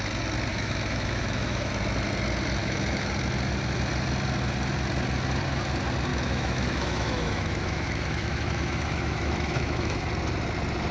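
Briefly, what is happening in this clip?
Belarus tractor's diesel engine running steadily under heavy load as it pulls a trolley overloaded with sugarcane.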